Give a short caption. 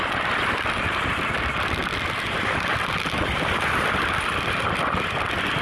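Steady rushing noise on a moving motorcycle, with no clear engine note, and a few brief louder spikes along the way.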